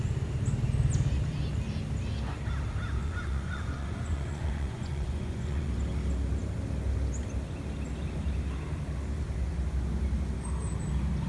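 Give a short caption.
Outdoor ambience.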